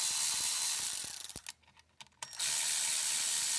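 Powered ratchet spinning out the clutch spring bolts on a 1982 Honda GL500, running in two long bursts with a short pause about one and a half seconds in.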